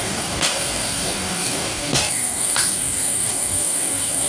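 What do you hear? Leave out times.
A bamboo shoot being prepared by hand: dry husk sheaths rustling and tearing.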